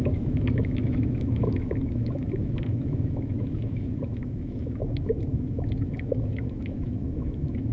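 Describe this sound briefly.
Underwater ambience: a low, steady rumble sprinkled with small irregular clicks and ticks.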